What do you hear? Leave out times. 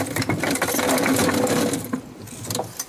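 Homemade string pinsetter hoisting ten small wooden bowling pins on their cords. The lifting mechanism runs in two loud, rattling stretches, with the wooden pins clattering against one another.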